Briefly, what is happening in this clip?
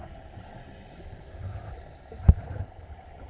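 Muffled underwater sound picked up by a submerged camera: a steady water hiss and sloshing, broken by a few sharp knocks.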